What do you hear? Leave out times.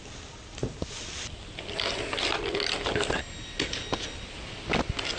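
Plastic balls clicking and rattling in a three-tier plastic ball-track cat toy as kittens bat at them, in irregular clusters of clicks.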